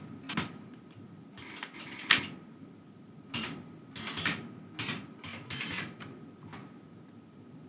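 Computer keyboard keys being typed: faint, irregular clicks in short runs with pauses between them.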